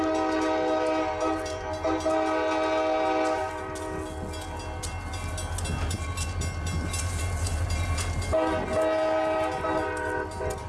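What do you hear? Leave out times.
Diesel locomotive CSX 4429 approaching a grade crossing, its engine rumbling low.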